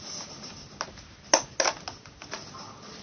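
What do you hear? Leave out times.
A clear plastic slime tub being handled and opened: several sharp plastic clicks and crackles.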